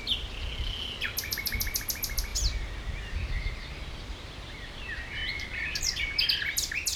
Heidekampgraben, Mauerweg, Berlin - nightingale
nightingale at Mauerweg (former Berlin Wall area)
(Sony PCM D50, Primo EM172)
Berlin, Germany, 4 June